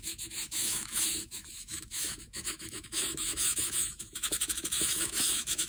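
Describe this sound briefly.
A sanding block rubbed in quick back-and-forth strokes over a printed paper image, scuffing its bright, shiny surface to make it look older.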